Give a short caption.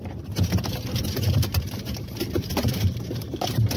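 Yamaha 15 hp outboard motor running steadily, pushing a small fishing boat along while trolling.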